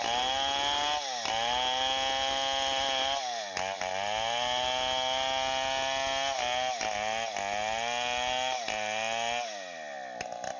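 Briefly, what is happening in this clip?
Stihl 070 two-stroke chainsaw cutting lengthwise through a teak log.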